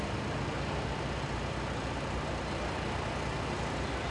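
Engines of a heavy-haul transporter convoy running steadily as the multi-axle rig rolls slowly past, a constant low hum under a wash of rolling noise.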